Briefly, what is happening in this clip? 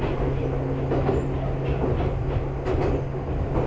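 Meitetsu electric train running along the line, heard from inside the driver's cab: a steady rumble of wheels on the rails with repeated clicks over the rail joints and a low, steady hum.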